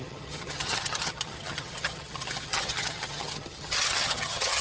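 Paper takeout bag and foil wrapping rustling and crinkling as food is unpacked by hand, with many sharp crackles and a louder, denser stretch of crinkling near the end.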